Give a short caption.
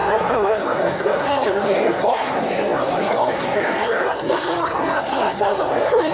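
Crowd chatter: many voices talking over one another at once, a steady, loud din with no single voice standing out.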